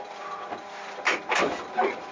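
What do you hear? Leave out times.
Irregular knocks and rattles inside a stopped rally car's cabin, over a faint steady electrical hum; the engine is not running.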